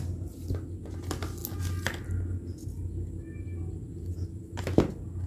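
Hands handling a small craft-paper flower: faint paper rustling and a few small clicks and taps, one a little louder about four and a half seconds in, over a steady low hum.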